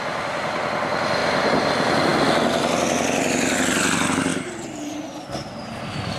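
Scania T143H tractor unit's 14-litre V8 diesel pulling hard as the truck drives past, growing louder, then the engine note drops suddenly about four and a half seconds in as the throttle closes. A high turbo whistle then falls steadily in pitch as the truck moves away.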